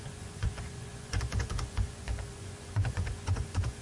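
Computer keyboard being typed on: a single tap, then two short runs of keystrokes, about one and a half seconds in and again from about three seconds, as numbers are keyed in.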